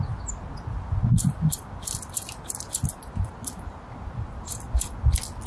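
Great spotted woodpecker pecking and cracking seeds at a hanging bird feeder: quick, irregular sharp ticks and crunches with soft low knocks. The pecking is sparse at first and busiest from about a second in.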